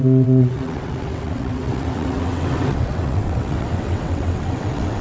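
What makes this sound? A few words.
ship horn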